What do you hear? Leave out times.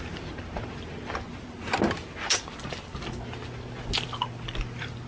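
Handling noise from a phone held close to the body: scattered light clicks and taps with soft rustling.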